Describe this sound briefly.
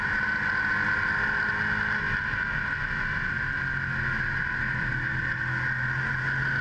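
Modified race car's V8 engine running hard at racing speed, picked up close by a hood-mounted camera with wind rush. The engine note swells and eases as the throttle comes on and off through the turns.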